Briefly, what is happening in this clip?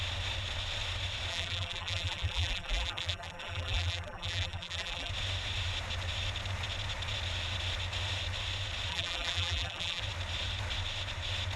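Steady road and engine noise of a car driving at speed, heard from inside the car: a constant low rumble with an even hiss above it.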